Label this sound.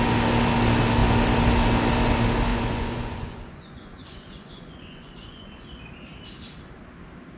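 air conditioner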